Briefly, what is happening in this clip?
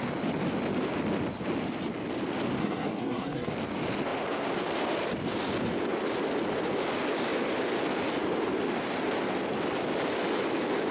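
A Boeing 737-800's CFM56 turbofan engines run at taxi power, with wind noise on the microphone.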